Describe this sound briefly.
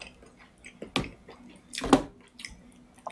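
Eating noodle soup: a wooden spoon scooping broth from a plastic tray and being sipped, with scattered clicks and knocks of utensils.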